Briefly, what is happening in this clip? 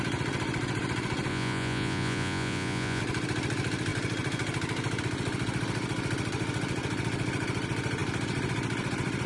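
Wood lathe motor running steadily with a fast, even rattle, as the turned workpiece spins and is polished with a cloth.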